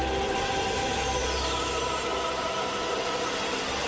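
Band saw running and cutting through a wooden block, a steady motor and blade noise with no pauses.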